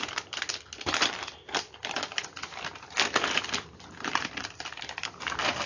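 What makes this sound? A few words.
plastic bag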